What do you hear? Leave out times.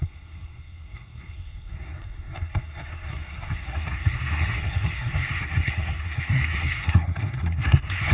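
Snowboard sliding over freshly fallen snow: a steady hiss of the base on the snow, with low wind rumble on the microphone.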